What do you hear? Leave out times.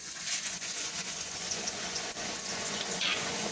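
Round-sliced raw potatoes dropped into hot oil in a kadhai, starting to deep-fry with a loud, steady sizzle full of crackles that sets in suddenly as they go in. A metal skimmer stirs them in the bubbling oil.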